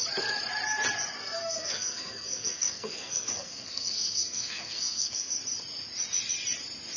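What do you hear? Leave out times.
Crickets chirping steadily in the background, a fast pulsing high trill that runs on in groups. Faint clicks come from the printer's flex cable and plastic parts being handled.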